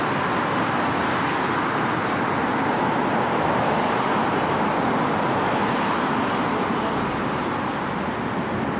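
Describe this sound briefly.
Steady road traffic noise from cars passing on a multi-lane road beside the underpass.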